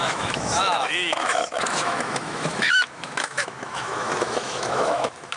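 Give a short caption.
Skateboard wheels rolling over concrete, broken by sharp clacks of boards popping and landing as skaters do flip tricks.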